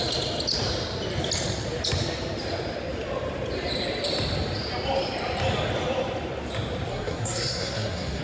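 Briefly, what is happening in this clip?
Basketball bouncing on a hardwood gym floor with scattered sharp thuds, mixed with players calling out, all echoing in a large gym.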